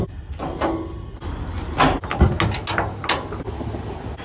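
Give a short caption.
Scattered household knocks and clicks.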